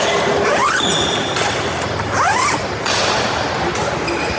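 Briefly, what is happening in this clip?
Badminton doubles rally: sharp, irregular racket-on-shuttlecock hits and short squeaks of court shoes on the court mat, echoing in a large hall, over a background of voices.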